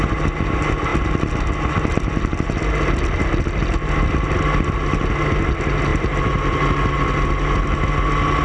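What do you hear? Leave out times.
Sport motorcycle engine running at steady cruising revs under a constant rush of wind noise.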